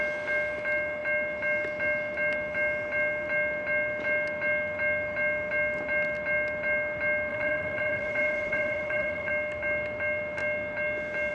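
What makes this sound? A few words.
crossing bell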